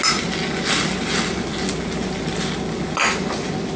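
Two sharp clinks of a spoon against a small bowl, one just after the start and one about three seconds in, with soft handling of kitchenware in between.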